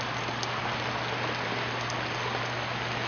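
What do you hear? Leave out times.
Rain and flash-flood water running shallowly across a street and sandy lot, an even hiss.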